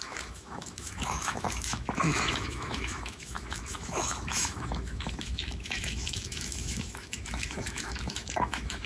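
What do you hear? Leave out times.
A Pomeranian puppy licking soft dog ice cream from a small paper cup: faint, quick wet licks and smacking clicks.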